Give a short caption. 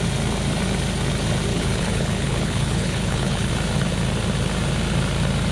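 Honda HSS928 two-stage snowblower running steadily under load, its single-cylinder 270 cc engine working with the auger and impeller churning and throwing heavy wet snow and slush.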